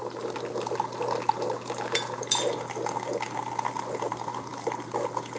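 Three Keurig K-Supreme single-serve coffee makers brewing at once, with a steady low hum under coffee streaming into the mugs. Two light clicks come about two seconds in.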